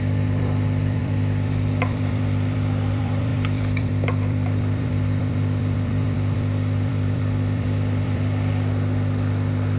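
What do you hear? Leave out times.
Steady low electrical hum from a mains-powered machine.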